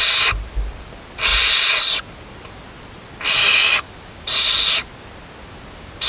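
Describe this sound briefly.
Barn owl nestlings' hissing begging calls.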